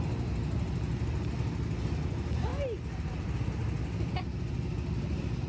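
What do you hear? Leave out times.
Go-kart engine running with a steady low hum, the kart moving around a track.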